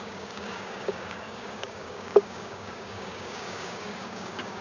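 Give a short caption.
Honeybee colony humming steadily from an opened hive, with a few short sharp cracks as a hive tool prises a frame loose.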